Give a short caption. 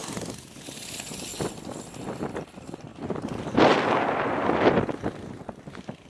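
A vehicle moving fast on an asphalt road: steady wind hiss on the microphone.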